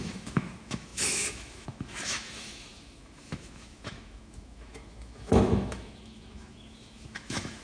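Short hisses from an aerosol spray paint can, one about a second in and a weaker one a second later, among light clicks and taps. A single loud knock sounds about five seconds in.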